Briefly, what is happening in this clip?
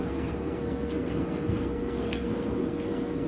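Fingers mixing rice and vegetable curry on a steel plate: soft squishing with scattered light clicks against the metal, over a steady hum.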